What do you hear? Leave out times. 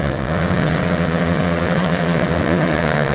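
Several racing quad (ATV) engines revving up and down together as they race, their pitches overlapping and shifting.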